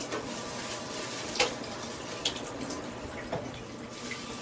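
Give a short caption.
Kitchen tap running into a sink while leafy vine stems are rinsed under it, a steady wash of water. A few sharp knocks or clatters against the sink.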